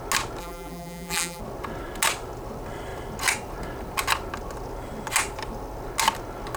Sound effects > Objects / House appliances
COMCam-Blue Snowball Microphone, CU Nickelodeon Photo Blaster, Cover, Slide On, Off Nicholas Judy TDC
A Nickelodeon Photo Blaster camera cover sliding on and off.